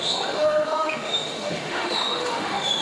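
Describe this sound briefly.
Indoor basketball arena ambience: faint scattered voices of players and crowd, with several short, high squeaks of sneakers on the hardwood court.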